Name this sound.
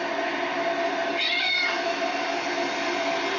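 cat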